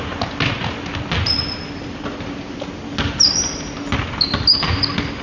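Basketball bouncing on a hardwood gym floor: irregular dribbles and thuds, with several short, high sneaker squeaks on the court around the middle.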